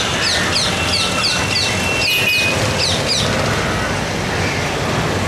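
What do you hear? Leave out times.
Outdoor ambience.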